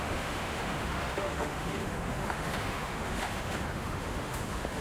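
Steady rushing noise of water, with scattered small clicks.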